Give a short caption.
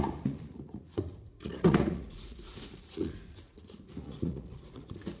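Unboxing handling noise: stainless steel mixer-grinder jars and lids knocking and scraping against each other and the cardboard box, with rustling of cardboard and plastic wrapping. A few sharper knocks stand out.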